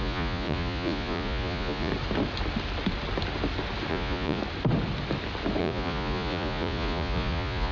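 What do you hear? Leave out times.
Steady rain falling.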